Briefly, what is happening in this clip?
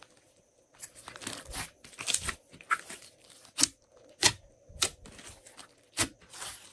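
Hands squeezing and stretching glossy slime.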